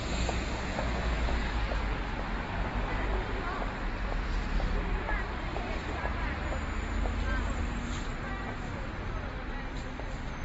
Baoqing Road, Shanghai - Follow the footsteps
Walking in the street, Follow the footsteps, Binaural recording, Zoom H6+ Soundman OKM II
Shanghai, China, 3 December 2013